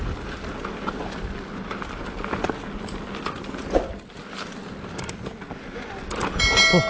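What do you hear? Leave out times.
Mountain bike riding down a rutted, technical downhill trail: a steady rumble of tyres on dirt, with scattered knocks and rattles from the bike over the ruts.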